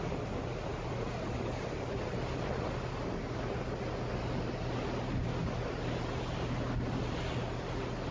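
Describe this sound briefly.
Steady rush of wind and water heard from the deck of a moving cargo ship, with a constant low hum from the ship's machinery.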